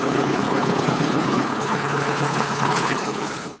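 A fishing boat's engine running steadily with a low hum, under a loud, even hiss. It cuts off just before the end.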